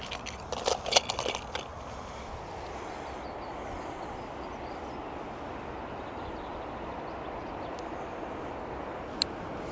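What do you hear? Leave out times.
Steady low rumble of wind on the camera microphone.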